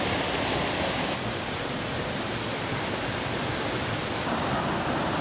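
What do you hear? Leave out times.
Storm runoff rushing and churning through drain outfalls and a culvert: a steady noise of fast-moving water. Its loudness jumps abruptly several times.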